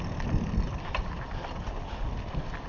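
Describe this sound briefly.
Wind buffeting a chest-mounted GoPro's microphone over the low rumble of a Raleigh MXR DS 29er bicycle's tyres rolling on tarmac.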